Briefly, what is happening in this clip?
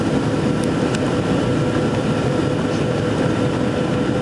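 Airliner cabin noise on final approach, heard from a window seat beside the engine: a steady jet engine drone with rushing air.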